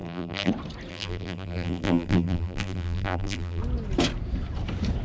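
Knocks and clatter of a landing net holding a Chinook salmon being hauled over the gunwale onto the deck of a metal boat, a string of sharp clacks, the loudest about two seconds in, over a steady low rumble of wind and water.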